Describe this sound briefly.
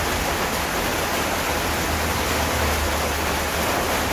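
A steady rushing hiss.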